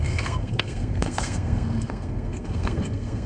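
Steady low rumble of a car cabin, with a few faint clicks and rubs from a phone being handled and moved.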